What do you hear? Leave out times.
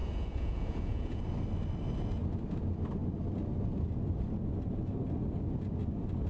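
Boeing 727-200 flight deck noise during the landing roll: a loud, steady rumble from the airframe and its three Pratt & Whitney JT8D turbofans.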